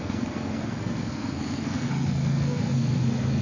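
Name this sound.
vehicle engine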